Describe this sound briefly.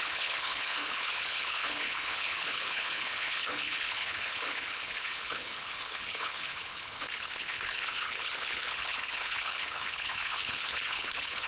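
Whole chickens deep-frying in a wok of hot oil: a steady sizzle, with light clicks and scrapes of a metal spatula turning them.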